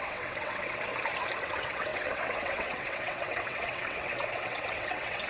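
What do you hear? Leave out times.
Water trickling and splashing in an aquaponics fish tank as a dip net sweeps through it and red tilapia thrash at the surface.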